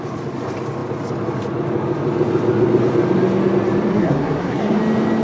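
Lorry's diesel engine heard from inside the cab as the truck pulls away, getting louder over the first few seconds as it picks up speed.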